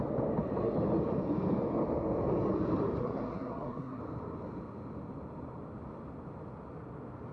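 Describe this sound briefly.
Amtrak passenger train's bi-level cars passing close by, their wheels rolling on the rails in a loud, steady noise.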